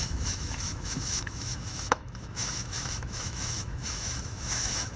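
Spiral reamer from a tyre plug kit being worked back and forth in a puncture in a car tyre's tread: steel rasping against rubber, with a sharp click about two seconds in.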